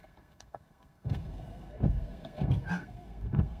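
Rover 216 Cabriolet's newly replaced windscreen wiper motor switched on about a second in and running, driving the blades across the screen with a faint motor whine and repeated low thumps.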